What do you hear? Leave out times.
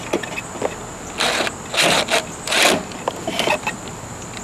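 A DeWalt cordless impact driver backing out the battery-pack screws on a self-balancing scooter.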